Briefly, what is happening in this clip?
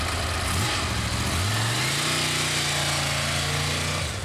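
Honda VFR750F's gear-driven-cam V4 engine idling steadily.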